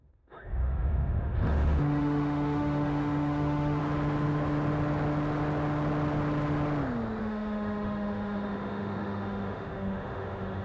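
Electric motor and propeller of a SkyClimber-based RC FPV plane running at high throttle over a steady rushing noise, starting about half a second in. A little past halfway the motor's pitch glides down and holds lower as the throttle is eased back.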